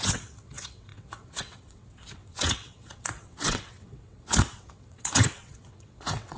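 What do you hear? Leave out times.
A flexible plastic ice-cube-tray mold is bent and pressed as colored clay cubes are popped out of its cells one by one.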